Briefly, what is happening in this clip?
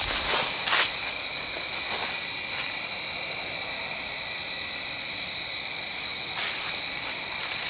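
Steady high-pitched chorus of night insects calling together without a break, with occasional footsteps crunching on a leaf-littered trail.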